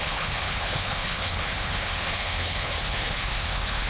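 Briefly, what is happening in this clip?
Heavy rain pouring down in a steady hiss, with a low rumble underneath.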